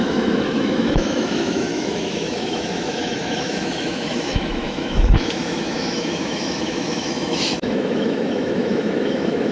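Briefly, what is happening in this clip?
Battered egg chops deep-frying in a wok of hot oil, a steady sizzle of bubbling oil.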